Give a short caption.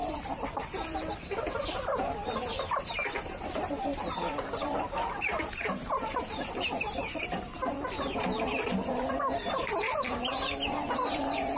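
Chickens clucking as they peck at grain.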